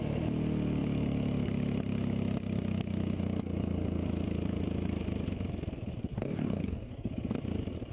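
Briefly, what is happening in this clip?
Yamaha WR450F supermoto's single-cylinder four-stroke engine being ridden, revving up and dropping back again and again as it is worked through the gears.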